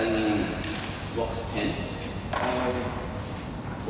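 Indistinct, low-level talk echoing in a large indoor hall, in short snatches, with a few soft knocks.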